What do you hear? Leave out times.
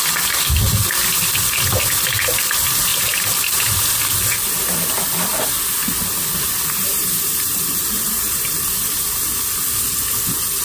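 Carrot chunks frying in hot oil in a nonstick wok.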